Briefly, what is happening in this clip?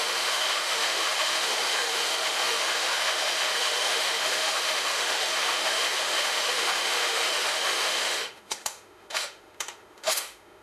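Clicks and knocks of metal parts being handled and fitted together.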